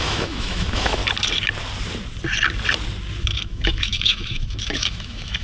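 Tall grass rustling and swishing in irregular bursts, brushed as the cat and the low-held camera move through it.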